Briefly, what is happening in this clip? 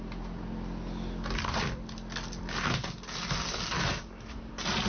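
Rotted plywood boat floor being pulled and broken up by hand, in a series of crunching, cracking bursts.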